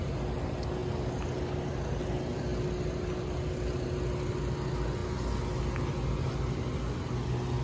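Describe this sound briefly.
Steady low outdoor rumble with faint, even hums running through it and no distinct events.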